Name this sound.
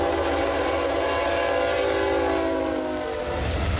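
freight train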